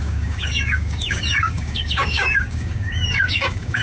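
Two-month-old chicks calling: a string of about eight short, falling notes.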